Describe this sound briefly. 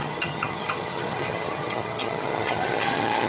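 Light, scattered metallic clicks of clutch pressure-plate bolts being started and turned by hand against the flywheel, over a steady faint shop hum.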